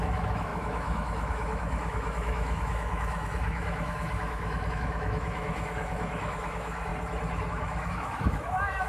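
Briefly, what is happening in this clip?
A fishing boat's engine runs steadily with a low, even hum, heard from on board over sea noise.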